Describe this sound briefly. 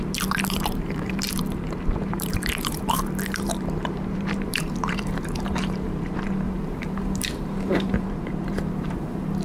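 Close-miked eating of dumpling soup: wet chewing and mouth clicks from a dumpling, with long slurps of hot beef-bone broth a couple of times.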